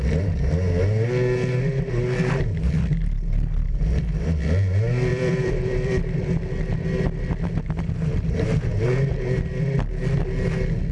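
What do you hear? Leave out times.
Racing jet ski's engine running at high revs, heard from on board. Its pitch climbs and drops several times as the throttle is worked.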